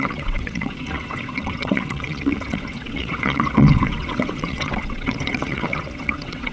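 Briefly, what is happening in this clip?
Water trickling and lapping around a kayak, a steady wash with small ticks.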